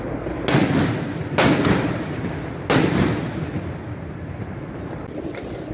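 Fireworks: three loud bangs about a second apart, each echoing for a moment afterwards, over a steady wash of distant fireworks noise. Smaller sharp cracks near the end.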